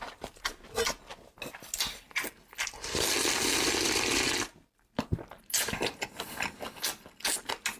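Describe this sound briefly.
Close-miked eating: wet chewing and biting on roasted Orleans-style chicken wings.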